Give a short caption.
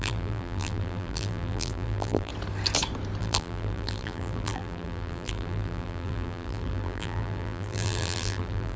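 Close-miked eating of barbecued chicken wings with melted cheese and rice: wet chewing and lip-smacking, with sharp mouth clicks coming irregularly.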